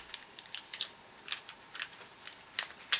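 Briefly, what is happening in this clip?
Scattered light metallic clicks and jingles of a canvas rifle sling's metal buckle and clip knocking together and against the rifle as the strap is threaded through.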